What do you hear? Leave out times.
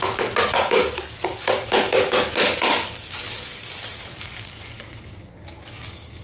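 Thin plastic bag crinkling and rustling as it is worked around a vacuum cleaner's dust container.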